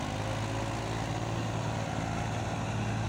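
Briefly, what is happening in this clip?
Diesel tractor engines running hard under heavy load.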